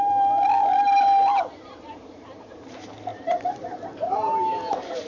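A person holding one loud, high-pitched scream for about two seconds while other voices squeal and laugh over it. A shorter high squeal follows near the end.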